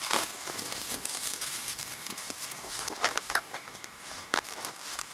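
Scattered crunching and crinkling in snow from footsteps and Alaskan Malamute puppy paws, with a cluster of sharper crunches about three seconds in and another near four and a half.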